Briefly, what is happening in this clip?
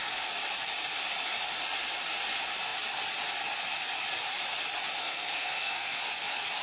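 Hair dryer running steadily on one setting: an even rush of blown air with a faint high whine, constant in level throughout.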